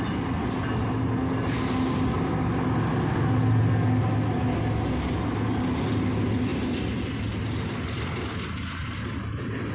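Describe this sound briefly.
Two freight trains passing at once on adjacent tracks: steel wheels rumbling and clacking over the rails.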